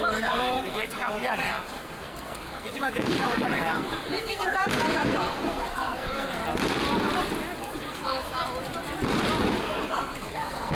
Baishatun, 苗栗縣通霄鎮 - Mazu Pilgrimage activity
Firecrackers and fireworks, Many people gathered in the street, Baishatun Matsu Pilgrimage Procession, Mazu Pilgrimage activity
9 March 2017, 09:45